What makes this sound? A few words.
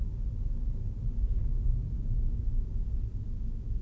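car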